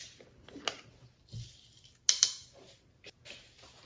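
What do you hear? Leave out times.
Glitter and sequins being shaken and tapped out of small plastic containers onto a tray of slime: irregular plastic clicks and taps with short rustling hisses.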